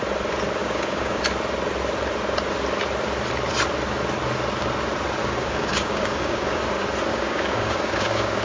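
Small cardboard product boxes being handled and opened, giving a few faint clicks and rustles about every two seconds over a steady low background hum.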